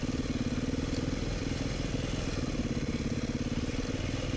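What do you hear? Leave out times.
Dirt bike engine running steadily while riding a dirt trail, with a broad rushing noise over it.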